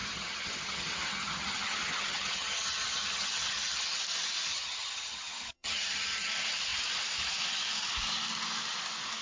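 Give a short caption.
N scale Atlas NJT ALP-45DP and multilevel coaches running on sectional track on a hard floor: a hissing rattle of wheels on rail with a low motor hum, swelling as the train passes close and fading again.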